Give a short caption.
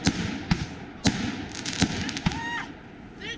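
Consumer aerial fireworks bursting overhead: a rapid, irregular string of sharp bangs and crackles, dozens of reports one after another.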